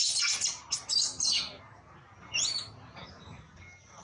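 Young long-tailed macaque squealing: a quick run of high-pitched calls for about a second and a half, then one more short call about two and a half seconds in.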